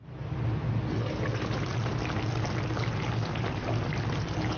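Chicken curry bubbling at a rolling boil in an open pan, the gravy popping in many small bursts, with a low steady hum underneath.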